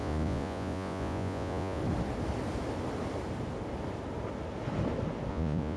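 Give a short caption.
Ocean surf: waves breaking and washing in as a steady rush of noise, with wind on the microphone.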